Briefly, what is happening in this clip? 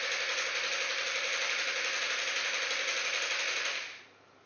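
Battery-powered electric motor driving a homemade magnet reciprocating engine model, running with a fast, even mechanical rattle.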